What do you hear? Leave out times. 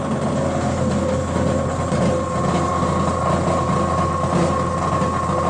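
30 kW rotary grinder (carton chipper) running loaded, shredding empty Tetra Pak and carton boxes into chips. It makes a steady, loud grinding rattle over a constant whine.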